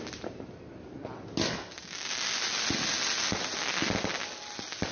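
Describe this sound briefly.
Multi-shot consumer fireworks cake firing in rapid succession.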